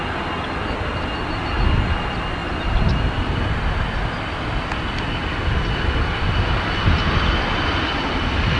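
Boeing 737-200's Pratt & Whitney JT8D turbofans on landing approach: a steady jet roar with a high whine, growing louder as the plane comes closer.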